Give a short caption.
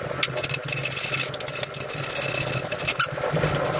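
A socket ratchet and spanners tightening steel nuts and bolts: bursts of quick ratchet clicking, tools clinking against the metal, and a few short squeaks as the nuts turn.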